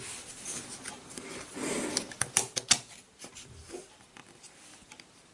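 An AA battery is pushed into the plastic battery holder of a quartz clock movement, with handling scrapes and plastic clicks. A cluster of sharp clicks comes between two and three seconds in as the battery seats against its contacts.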